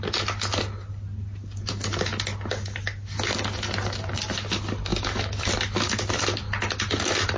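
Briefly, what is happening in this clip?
Clear plastic packaging bag crinkling and rustling as it is handled and opened, in irregular bursts with short pauses.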